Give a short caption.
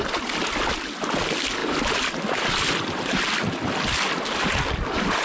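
Wind buffeting the microphone, mixed with irregular crunching and rustling as someone walks through snow and brush.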